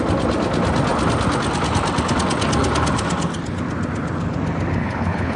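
An engine running with a fast, even knocking beat that eases off slightly about two-thirds of the way through.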